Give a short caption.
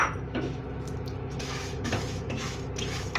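A wooden spatula stirring pieces of gond (edible gum) around a metal kadai in a little ghee, knocking and scraping against the pan at irregular moments.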